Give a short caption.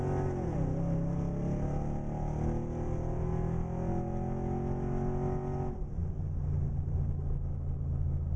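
Pickup truck engines rumbling low and steady.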